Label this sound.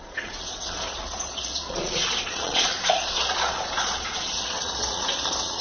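water tap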